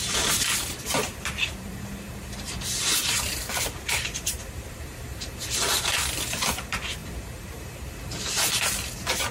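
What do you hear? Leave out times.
Tarot cards being turned over one by one and laid on a pile on a wooden table.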